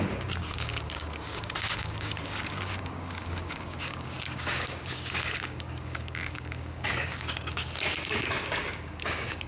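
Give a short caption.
A plastic bag holding liquid crinkling and rustling as it is squeezed and handled inside a styrofoam to-go box, with many scattered sharp crackles and clicks.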